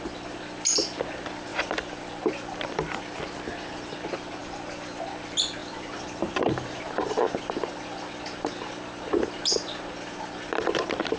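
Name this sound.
budgerigar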